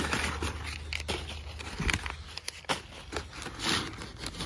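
Packaging being handled and pulled open: irregular crinkling and rustling with a few sharper knocks.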